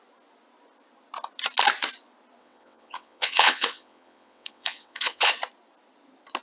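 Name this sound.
shotgun loading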